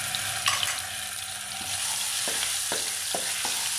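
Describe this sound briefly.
Garlic paste and cumin seeds sizzling in hot oil in a nonstick wok, with a wooden spatula scraping and clicking against the pan as it stirs.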